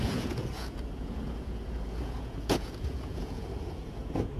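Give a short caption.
Skateboard on concrete.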